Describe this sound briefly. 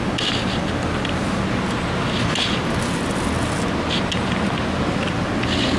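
Steady low hum of room background noise.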